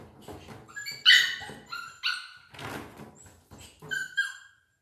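Pomeranian puppy barking in a run of short, high-pitched yips, stopping about four and a half seconds in.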